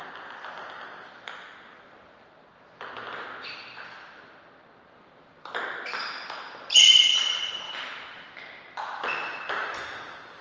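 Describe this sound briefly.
Table tennis rallies: the ball clicking off the paddles and bouncing on the table in quick runs of hits.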